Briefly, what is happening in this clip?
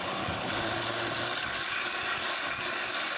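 Electric mixer grinder (blender) running at speed, grinding black grapes into juice in its jar, a steady loud motor whir with the grinding of pulp.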